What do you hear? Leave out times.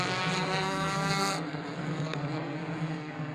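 Four-cylinder race cars running laps together, their engines droning steadily.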